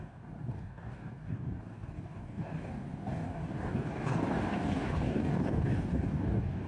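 Pickup truck engine running as its Western V-plow blade pushes snow, loudest for a couple of seconds past the middle, with wind buffeting the microphone.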